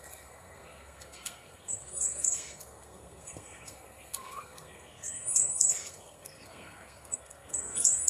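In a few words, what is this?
bird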